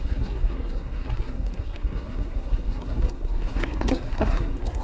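Mountain bike rolling along a dirt trail, with wind rushing over the camera microphone and the tyres rumbling. A few sharp knocks from the bike come about four seconds in, followed by a brief squeak.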